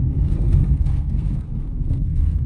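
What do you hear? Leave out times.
Steady road and engine rumble of a car driving, heard from inside the cabin.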